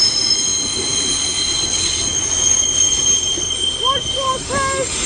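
Class 142 Pacer railbus pulling out, its wheels squealing on the curved track: several steady, high-pitched tones at once that fade away near the end. Short, high, pitched calls come in over it in the last couple of seconds.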